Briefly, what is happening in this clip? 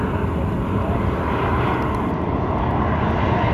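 Jet airliner on final approach with its landing gear down, passing low overhead.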